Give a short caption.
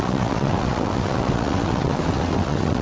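Steady wind rush buffeting the microphone of a camera on a motorcycle at road speed, with the motorcycle's engine faintly beneath it.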